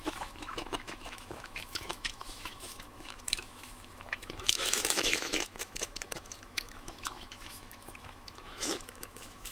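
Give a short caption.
Close-miked eating of shrimp: crunching and chewing, the shells cracking between the teeth in dense, irregular clicks.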